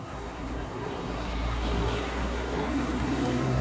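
A low, steady engine-like rumble, as of a motor vehicle running nearby, growing louder about a second in and holding.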